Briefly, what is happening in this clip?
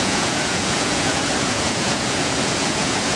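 Waterfall: water pouring and splashing over boulders in a steady, loud rush with no let-up.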